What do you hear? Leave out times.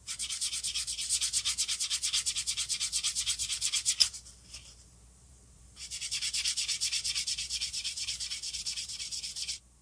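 Sanding sponge rubbed quickly back and forth over the painted plastic body shell of a model car, smoothing the paint. The rubbing comes in three spells of fast strokes, with short pauses between them.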